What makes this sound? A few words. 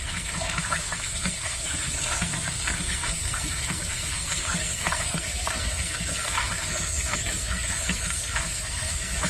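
trickling water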